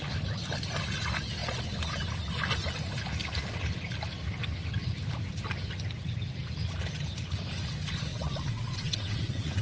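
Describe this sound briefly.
Dogs wading through shallow canal water, splashing and sloshing in irregular bursts over a steady low rumble.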